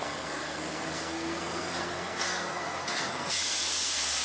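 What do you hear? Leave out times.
Firewood processor's large circular saw cutting through redgum hardwood logs, again and again.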